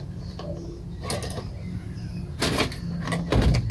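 Small clicks and knocks of batteries being pressed into a megaphone's plastic battery holder, with a louder knock about three and a half seconds in.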